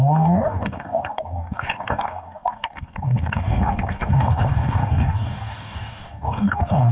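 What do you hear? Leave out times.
Scuba diver breathing through a regulator underwater.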